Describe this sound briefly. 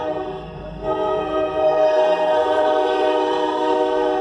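Freight diesel locomotive's air horn sounding two blasts for the grade crossing, several notes at once.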